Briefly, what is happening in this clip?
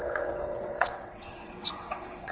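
ADIC FastStor 2 tape autoloader's internal mechanism running.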